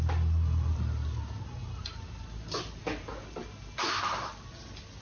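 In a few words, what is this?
cutlery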